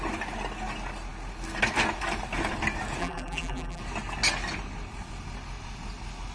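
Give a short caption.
Diesel engine of a Hyundai 140 crawler excavator running steadily while the machine works. Sharp clanks and knocks come a dozen or so times as the bucket handles broken concrete slabs.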